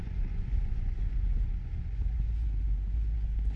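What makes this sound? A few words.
air brake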